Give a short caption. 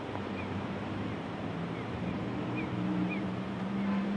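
A car driving past on a street: steady traffic noise with a few short high chirps.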